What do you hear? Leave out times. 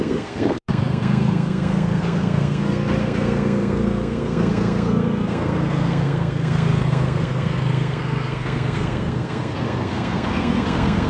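Twin-engine jet airliner on final approach to land: a steady, loud engine rumble with low droning tones that slowly waver.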